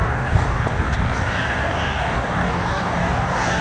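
Steady low engine hum from a distant vehicle or aircraft, with a faint knock about half a second in.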